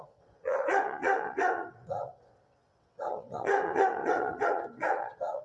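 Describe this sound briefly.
Dog barking in repeated bouts.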